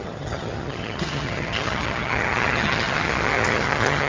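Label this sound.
applause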